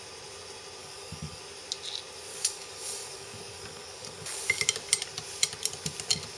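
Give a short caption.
Metal parts clinking and tapping as a lathe-turned coupler half and hand tools are fitted to a car alternator's shaft.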